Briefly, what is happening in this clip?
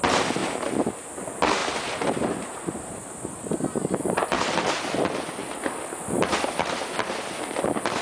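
Aerial firework shells bursting one after another at uneven intervals.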